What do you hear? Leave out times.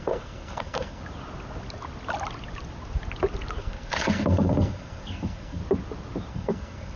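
A kayak being moved on the water.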